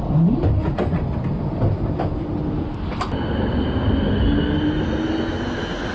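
Electric coastal tram moving along the platform: low rail and wheel rumble with scattered clanks. A steady electric whine comes in about halfway through.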